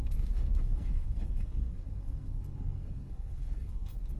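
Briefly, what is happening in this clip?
Car driving slowly down a narrow lane, heard from inside the cabin.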